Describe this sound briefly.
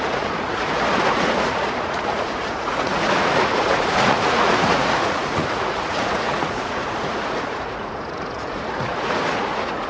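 Small lake waves lapping against the shore.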